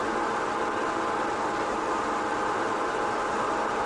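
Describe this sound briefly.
A steady hum with hiss and a faint high whine, unchanging throughout.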